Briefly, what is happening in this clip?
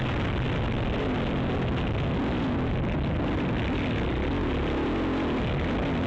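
Motocross dirt bike engine heard close from an on-board camera, revving up and down as it accelerates and shifts through the race course, over heavy wind and track noise. The pitch keeps rising and falling, and it is loud throughout.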